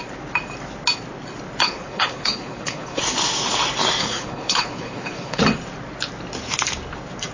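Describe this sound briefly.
Chopsticks clicking against a ceramic rice bowl while eating, a few sharp clinks at uneven spacing.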